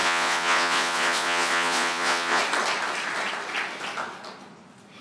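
Audience applauding, many hands clapping together, then thinning out and dying away about three and a half to four and a half seconds in.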